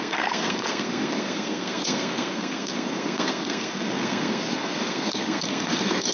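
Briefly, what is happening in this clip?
Hands working clear packing tape onto cardboard: scattered small clicks, crinkles and rustles.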